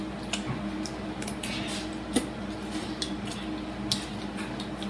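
Irregular light clicks and taps of chopsticks against each other and the ceramic noodle bowls while noodles are eaten, over a low steady hum.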